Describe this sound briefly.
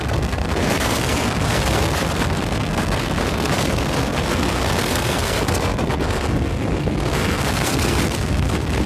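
Loud, steady wind rush on the microphone of a motorcycle riding at speed.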